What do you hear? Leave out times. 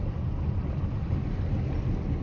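Honda Amaze sedan wading through a river: water rushing and splashing against the underbody and wheel arches over a heavy low rumble.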